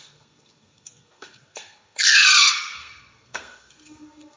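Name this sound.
parakeet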